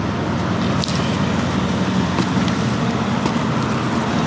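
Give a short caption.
Heavy diesel recovery equipment running steadily under a string of short cracks and crunches from the wrecked trailer and its debris.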